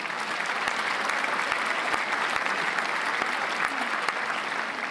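Audience applauding: a dense, steady clapping that tapers off near the end.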